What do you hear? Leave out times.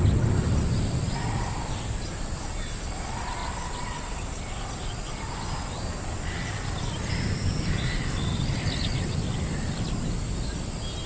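Edited jungle-ruins ambience.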